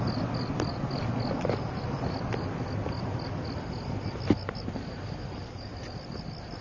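An insect chirping in a high, even pulse of about four chirps a second, over the low rumble of a distant Yamagata Shinkansen train that slowly fades. One sharp tap about two-thirds of the way through.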